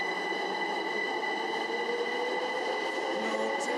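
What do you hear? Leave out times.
Electric train running with a loud, steady rumble and several fixed high tones.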